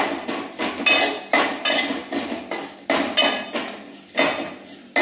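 A metal spoon scraping and clinking against an aluminium pan as fried Bombay duck pieces are stirred and scooped out of the oil, about two strokes a second, thinning out toward the end.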